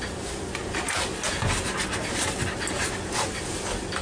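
A few light clicks and knocks from a plastic milk jug being handled and set aside after pouring milk into a bowl, over a faint steady hum.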